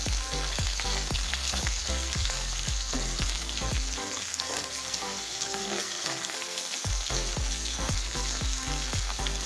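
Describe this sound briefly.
Sliced onions, green chillies and tomatoes sizzling in hot coconut oil in a nonstick pan, a steady frying hiss full of small crackles.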